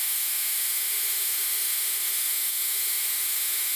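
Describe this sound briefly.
Belt grinder running steadily with a steel push-dagger blade held against the moving belt to grind its bevel, giving an even, high hiss of abrasive on steel.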